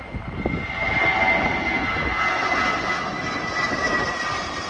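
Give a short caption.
Airbus A320 airliner's jet engines passing close by: a loud rush with a high whine that slowly falls in pitch as it goes past.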